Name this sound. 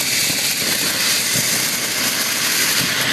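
firework fountain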